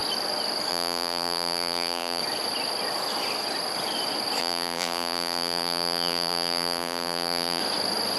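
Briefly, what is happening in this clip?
Steady high-pitched insect chorus.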